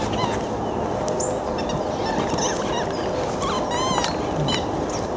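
Birds calling: several short calls, the loudest about four seconds in, over a steady low rumble.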